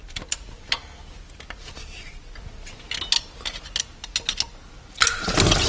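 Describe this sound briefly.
Light clicks and knocks of hand work on the engine as the water pump is worked loose.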